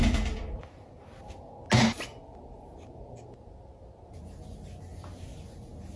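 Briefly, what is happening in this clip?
Shower water running as a steady rush.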